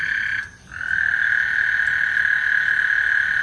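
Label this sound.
frog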